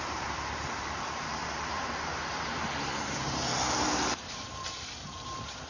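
Road traffic on a wet road, with tyres hissing and engines running. It cuts off abruptly near the end to a quieter hiss with a short high beep repeating about twice a second.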